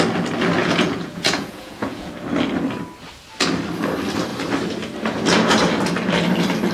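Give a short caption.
Wooden toy train cars rolling along wooden track, pushed by hand: a rattling rumble with clicks, in three stretches with short pauses between.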